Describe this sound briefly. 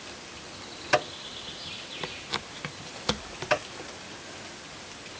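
Wild boar piglets foraging among roots and dry ground.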